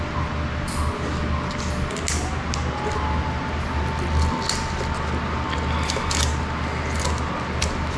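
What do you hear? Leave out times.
Small, irregular clicks and ticks of hands handling and fitting the parts of a GEPRC Cinelog 35 drone's frame and prop guards.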